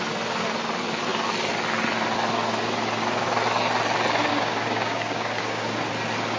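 Turbine helicopter running steadily on the heliport, with a continuous engine whine and rotor noise at an even level.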